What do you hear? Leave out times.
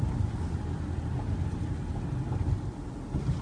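Road and engine noise heard from inside a moving car.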